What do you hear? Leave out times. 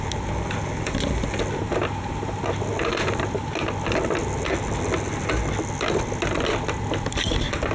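Irregular plastic clicks and rattles of a Dickie Toys toy trolleybus rolling over plastic toy train track.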